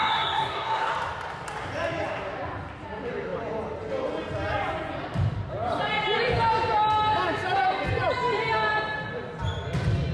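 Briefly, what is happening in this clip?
Volleyball rally in a gym: repeated sharp hits of the ball being struck and hitting the hardwood floor, under continual shouting and chatter from players and spectators, echoing in a large hall.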